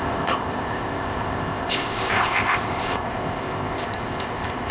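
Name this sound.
chopsticks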